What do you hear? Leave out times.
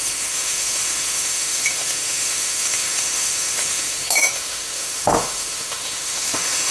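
Carrots and onions sizzling in hot oil in a frying pan: a steady hiss with scattered small ticks, and a wooden spoon stirring through the vegetables.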